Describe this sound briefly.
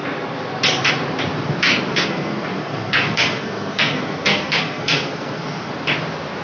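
Chalk writing on a chalkboard: a quick, irregular run of short, sharp taps and scratches as each letter is stroked on.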